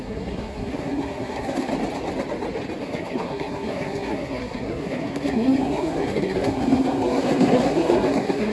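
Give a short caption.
Canadian Pacific 2816, a 4-6-4 Hudson steam locomotive, blowing its steam whistle in a long, long, short, long grade-crossing signal.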